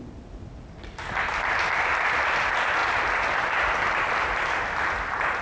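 Audience applauding, starting about a second in and dying away near the end.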